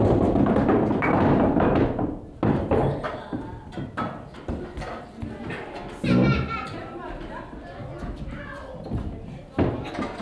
lindlar, bergisches freilichtmuseum, skittle alley
an old handmade skittle alley in a historical farm yard building.
soundmap nrw - social ambiences and topographic field recordings